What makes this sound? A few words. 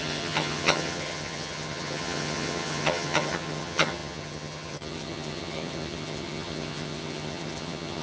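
frying pan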